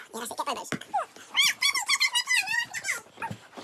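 Young children squealing and giggling in high, wavering cries, with a fast shaky laugh in the middle. A single sharp knock comes just before a second in.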